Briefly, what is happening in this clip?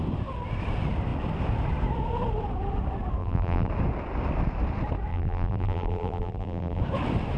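Airflow of a paraglider in flight buffeting the camera's microphone: a loud, steady rush of wind noise, heaviest in the low range.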